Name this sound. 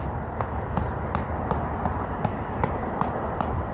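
reflex ball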